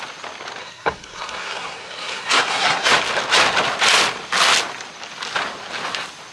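A sharp knock, then about five loud rasping strokes roughly half a second apart, dying away into fainter ones.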